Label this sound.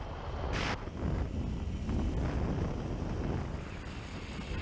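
wind noise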